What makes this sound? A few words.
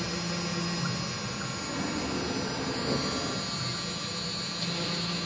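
CNC router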